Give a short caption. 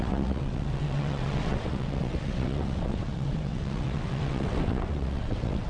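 Pilot boat under way at speed: a steady low engine drone under the rush of churning water between the hulls, with wind buffeting the microphone.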